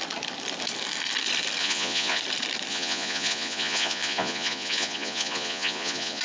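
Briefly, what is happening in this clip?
Eggs and corn frying in a skillet on a two-burner propane camp stove: a steady crackling sizzle, with a few sharp taps of a spatula against the pan now and then.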